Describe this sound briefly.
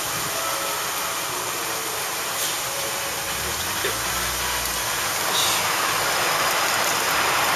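Steady outdoor street background noise, a hiss of distant traffic.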